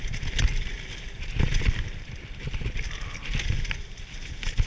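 Mountain bike riding fast down a gravel trail: a steady hiss of the tyres rolling over loose stones and grit, with a low rumble. The bike rattles and knocks sharply over bumps, four times most strongly.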